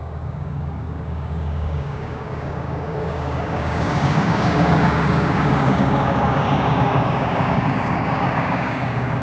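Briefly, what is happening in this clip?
A motor vehicle going past.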